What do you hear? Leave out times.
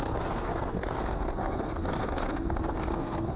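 Small motorcycle's engine running at a steady cruising speed on the highway, under heavy wind buffeting on the microphone.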